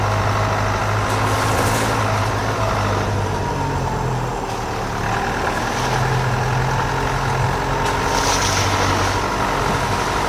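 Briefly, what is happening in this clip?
Dacia Duster's engine running at low speed as the car drives along a muddy, puddled track, with tyre noise.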